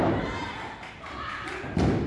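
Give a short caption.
Heavy impacts on a pro wrestling ring's mat as wrestlers go down: three thuds.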